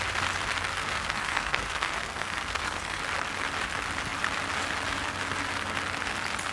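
Light rain falling steadily on an umbrella: a faint, even hiss of drops.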